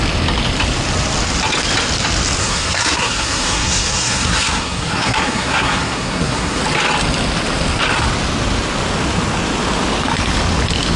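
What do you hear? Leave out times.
Steady low rumble of outdoor street noise.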